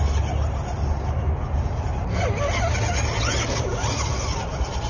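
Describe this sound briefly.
Electric drivetrain of an Axial SCX10 scale RC crawler whining as the truck crawls over logs, its motor and gears rising and falling with the throttle.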